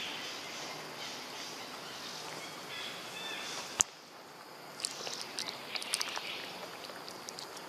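Outdoor ambience: a steady high insect hum with a few short chirps, a single sharp click about three and a half seconds in, then a scatter of short clicks and ticks.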